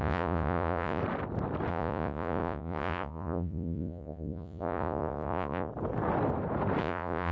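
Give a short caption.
Wind buffeting the microphone of a handheld action camera, mixed with a snowboard rushing through deep powder snow.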